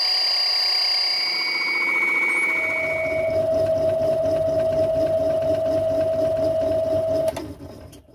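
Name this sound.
lathe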